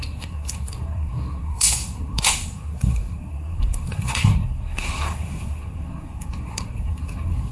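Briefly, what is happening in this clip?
Sharp plastic clicks and knocks as a C7 adaptor and a multi-port charger are handled and fitted together.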